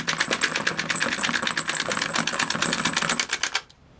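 MagLula AR-15/M16 loader-unloader being worked rapidly to strip 5.56/.223 cartridges one after another out of a full 30-round Magpul magazine: a fast, even run of sharp clicks, about nine a second, as the rounds are pushed out and land on the rubber bench mat. The clicking stops shortly before the end, and a single soft thump follows.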